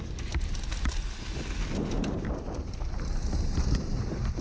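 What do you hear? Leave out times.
Heavy wind buffeting on an action camera's microphone during a fast downhill mountain-bike descent, with a continuous low rumble. Tyres crunching over a loose gravel trail and the downhill bike rattling come through as many small clicks.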